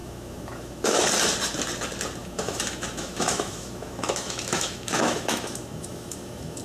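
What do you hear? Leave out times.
Rustling and crinkling of things being handled and moved about, in a run of short bursts with a few light knocks.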